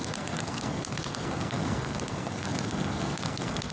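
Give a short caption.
Wood fire crackling: frequent sharp pops and snaps, irregularly spaced, over a soft steady rush of burning flames.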